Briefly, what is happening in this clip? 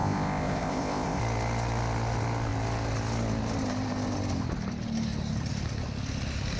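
Engine of a small tube-frame off-road buggy running at a steady pace while driving over snow.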